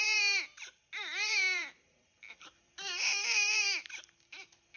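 Newborn baby crying in three loud wails, each rising and then falling in pitch, with short breaths between.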